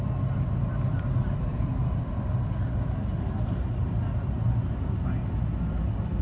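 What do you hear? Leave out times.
MTR South Island Line train running through a tunnel, heard from inside the car: a steady low rumble of wheels on track.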